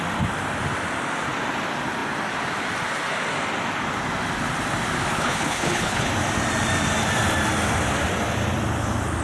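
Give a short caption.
Race-convoy vehicles (cars, a motorcycle and ambulance vans) driving past, a steady rush of tyre and engine noise.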